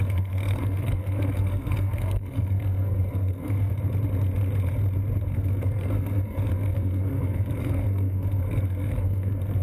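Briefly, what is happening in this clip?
Steady low rumble from a bicycle being ridden along a paved road, road vibration and wind picked up by a GoPro Hero 2 mounted on the seat post.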